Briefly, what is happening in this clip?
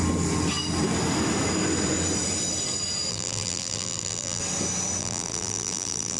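A train at the station platform, its steel wheels squealing on the rails with high, wavering whines.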